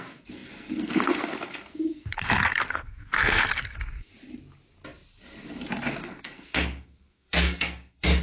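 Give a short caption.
Rotten wood being scraped and broken apart with a metal scraper, and the crumbled wood swept with a brush into a plastic bucket.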